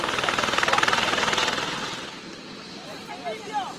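Eurocopter EC130 light helicopter on the ground with its rotor turning: a loud, rapid, steady blade chop over engine whine. About two seconds in it drops away abruptly to a much quieter background with scattered short voice calls.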